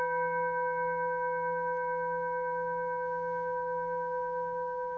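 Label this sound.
singing bowl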